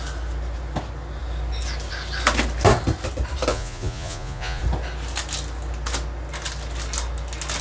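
Scattered light clicks and one sharp knock about two and a half seconds in, over a steady low hum.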